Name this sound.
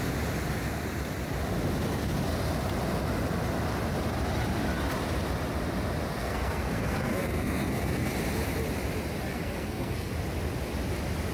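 ocean waves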